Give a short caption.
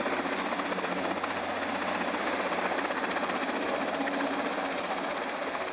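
Helicopter hovering with a load slung on a long cable, lifting rooftop air-conditioning units; its rotor and engine make a loud, steady noise throughout.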